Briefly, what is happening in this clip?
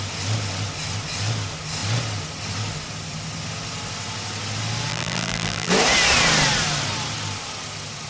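American muscle car engine just caught and running at an uneven idle with throttle blips.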